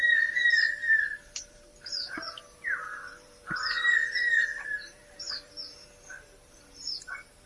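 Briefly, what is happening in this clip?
Birds calling outdoors: repeated harsh calls and many short high chirps, with a few sharp clicks.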